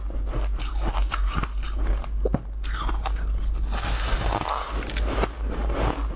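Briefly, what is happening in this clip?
Close-up crunching of packed frozen ice being bitten and chewed, a dense run of crisp crunches.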